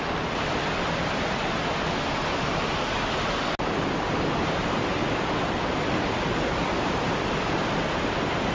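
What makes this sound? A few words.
waterfall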